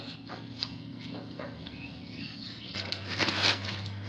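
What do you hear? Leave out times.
Irregular clinks and knocks of hand tools and steel saw blades being handled and tapped, over a steady low hum.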